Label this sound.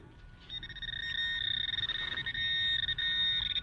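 pinpointer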